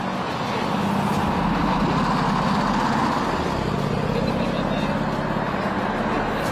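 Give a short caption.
Road traffic noise: a steady wash of tyre and engine noise.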